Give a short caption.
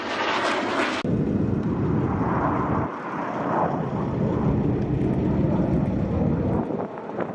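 Blue Angels F/A-18 Super Hornet jets flying past, loud jet engine noise with sweeping pitch as the jets pass. The sound changes abruptly a few times where shots are cut together.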